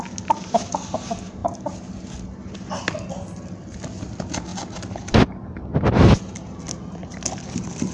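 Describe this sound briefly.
Rooster making short clucks in scattered bursts.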